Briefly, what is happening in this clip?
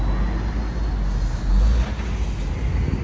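A heavy vehicle rumbles past and fades away.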